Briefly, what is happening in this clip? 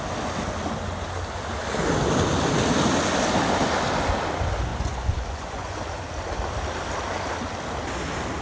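Small waves breaking and washing up over a cobble and pebble beach.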